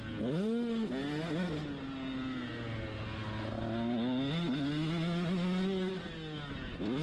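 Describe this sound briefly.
A KTM SX 125 two-stroke single-cylinder motocross engine, heard from the rider's seat, is revving hard under load.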